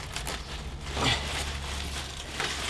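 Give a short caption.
Lettuce leaves rustling and crunching as a head of lettuce is picked by hand: a continuous crackly rustle with many small snaps.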